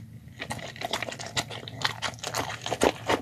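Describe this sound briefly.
Dog eating a soft home-cooked meal of chicken, spinach, rice and lentils from a bowl, close up: quick, irregular wet chewing and mouth clicks, with a few brief pauses.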